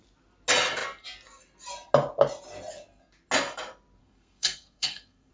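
Chunks of bael fruit pulp tipped from a bowl into a stainless steel mixer-grinder jar, with dish-on-metal clinks as the bowl meets the jar. A string of irregular clattering knocks, the loudest about two seconds in, then a few shorter knocks near the end.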